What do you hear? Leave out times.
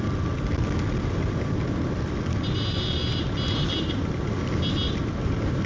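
Motorcycle riding along a rain-soaked road: a steady rush of engine, wind and tyre noise on wet tarmac.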